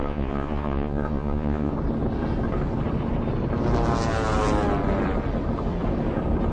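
A steady, dense low rumble with a faint hum, crossed about three and a half seconds in by a whistling tone that falls in pitch over about a second and a half.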